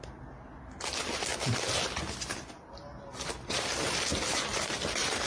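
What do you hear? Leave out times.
A cat rummaging in a cardboard box of tea-bag sachets.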